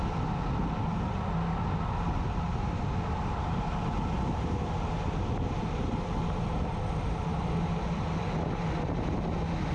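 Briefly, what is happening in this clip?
Steady loud wind rush over the microphone of a road bike descending at speed, with tyre and road noise underneath.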